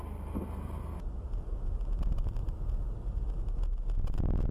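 Road and engine noise inside a moving car, as picked up by a dashboard camera's microphone: a steady low rumble that grows louder about four seconds in.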